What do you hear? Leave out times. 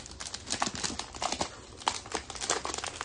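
Plastic shrink wrap on a vinyl LP jacket being opened and peeled back by hand, with dense, irregular crinkling and crackling.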